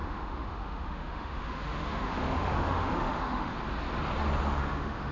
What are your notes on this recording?
soundmap: köln/ nrw, rudolfplatz an strassenbahnhaltestelle unter hahntorburg, an und abschwellender verkehr auf steinpflasterstrasse, morgens, project: social ambiences/ listen to the people - in & outdoor nearfield recordings